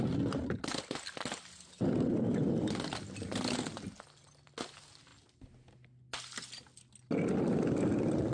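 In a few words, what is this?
breaking objects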